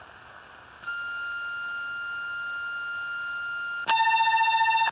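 Railway radio channel on 2130 kHz from a Tecsun PL-660 shortwave receiver: receiver hiss, then about a second in a steady high call tone for about three seconds, followed by a louder, lower tone for about a second that cuts off suddenly. These are the channel's signalling tones ahead of voice traffic.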